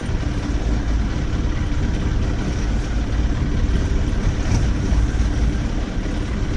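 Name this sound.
boat engine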